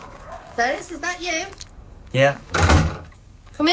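A person's voice making short wordless sounds that rise and fall in pitch, with a thump about three seconds in.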